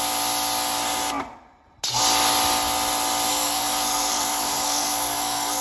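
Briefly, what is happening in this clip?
Pressure washer running and spraying water onto wet fabric and concrete: a steady motor whine over a hiss of water.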